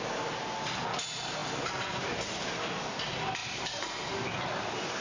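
Weight-room din: metal weights clanking and knocking now and then over a steady background noise.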